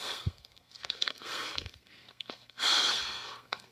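A person breathing or hissing close to the microphone: three long, breathy exhales, with a soft low thump at the first two.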